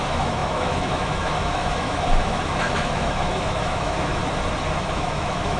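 Steady café room noise carried by the even hum of a running machine, with a faint constant tone in it and a light clink about two and a half seconds in.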